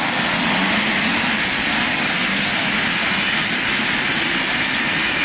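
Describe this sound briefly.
Several vintage motocross motorcycles racing on a dirt track, their engines revving up and down in overlapping, wavering pitches as they ride past.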